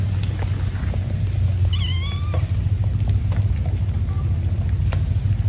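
Kitten meowing once, a short wavering meow about one and a half seconds in, over a steady low background rumble and scattered faint ticks.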